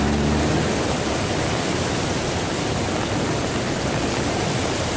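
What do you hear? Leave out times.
Steady rushing noise of floodwater and rain.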